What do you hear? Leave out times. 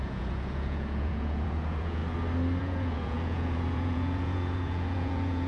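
Heavy diesel engine of the Volvo A30C articulated hauler running at a steady idle.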